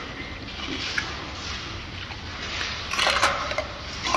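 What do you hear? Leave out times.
Silverback gorilla chewing food close up: irregular wet crunching and smacking.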